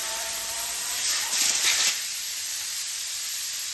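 Compressed air hissing from a blow gun as a car's cylindrical air filter element is blown clean, with a louder, sharper blast about one and a half seconds in.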